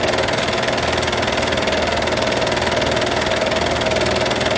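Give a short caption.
Home-movie film projector running: a steady mechanical whirr and clatter that goes on without a break.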